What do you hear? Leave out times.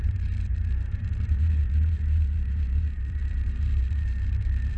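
Can-Am 1000R XMR ATV's V-twin engine running steadily at trail speed, with a faint wavering whine above it. Heavy wind rumble on the hood-mounted camera's microphone underlies it throughout.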